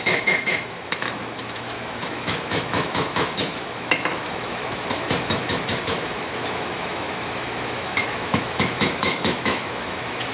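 Blacksmith's hand hammer striking a hot railroad spike on the anvil horn in quick runs of blows, about four or five a second, with short pauses between the runs. The smith is truing up the horns of a bull's head forged on the end of the spike.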